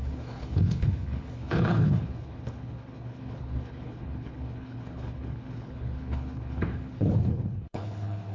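Speaker cabinets being handled and set down on a workbench: a thump about half a second in, a longer scraping thud around one and a half seconds in, and another thump near the end, over a steady low hum.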